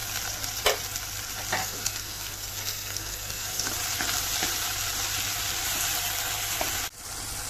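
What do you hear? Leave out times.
Sliced onions and freshly added chopped tomatoes sizzling in hot oil in a clay pot, a steady hiss.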